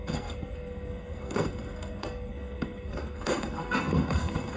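Gift packaging being handled and unpacked from a cardboard box: scattered light rustles, taps and clicks, the sharpest about three and a half seconds in and again near the end.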